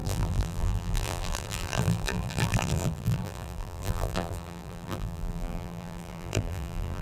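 Footsteps crunching over dry tilled stubble, with scattered clicks and rattles as broken pieces of a crashed RC jet's airframe are handled and picked up, and one sharp snap near the end. A low wind rumble sits under it all.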